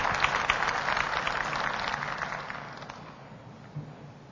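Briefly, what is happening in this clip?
Audience applauding.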